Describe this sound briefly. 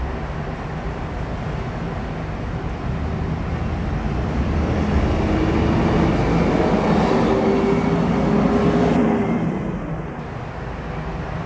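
Street traffic passing.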